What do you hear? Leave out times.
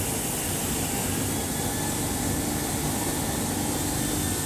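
Factory processing machinery running steadily: a loud, even rush like a blower.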